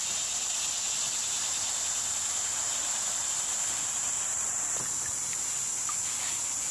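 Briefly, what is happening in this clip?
Cicadas in the trees giving one steady, high-pitched buzz.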